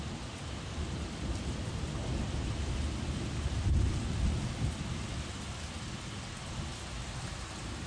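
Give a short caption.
A long roll of thunder over steady rain.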